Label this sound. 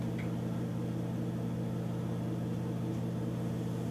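hum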